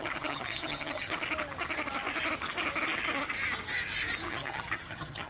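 A flock of mallard ducks quacking and chattering close by, many short calls overlapping.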